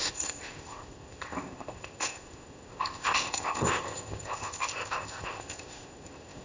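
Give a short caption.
A Shih Tzu puppy and a pit bull play-wrestling.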